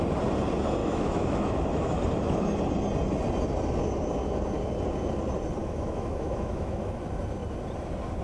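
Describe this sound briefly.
CSX freight train's cars rolling past at close range, steel wheels running on the rails in a steady rumble.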